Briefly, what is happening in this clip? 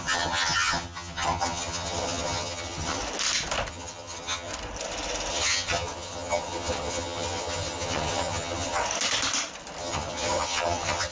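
Gazelle Orange city bike being cranked in a repair stand, chain and rear wheel running with a steady clatter of small ticks. Louder clicks come several times as the gears are shifted through to check that every gear engages after the rear-wheel repair.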